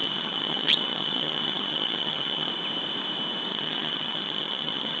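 Steady hiss with a constant high-pitched whine from the webcam's audio feed, broken about a second in by one short, sharp squeak that rises quickly in pitch.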